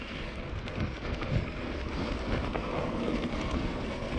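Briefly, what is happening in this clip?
Wind rushing over an action camera's microphone as a KTM Ultra Fire 27.5 mountain bike rolls along a gravel forest road, with tyre noise on the gravel and scattered short knocks from bumps.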